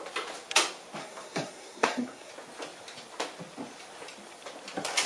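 Irregular clicks and taps as a Siamese kitten paws and leaps at slatted window blinds and lands on the wooden sill, the loudest click about half a second in and a small flurry near the end.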